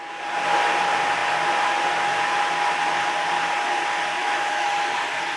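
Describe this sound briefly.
Cylinder head resurfacing machine running with a steady whine.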